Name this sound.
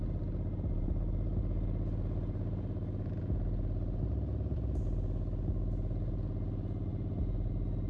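motorcycle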